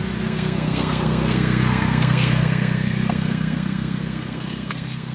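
A motor vehicle passing by: a steady engine hum that grows to its loudest about two seconds in, then fades away.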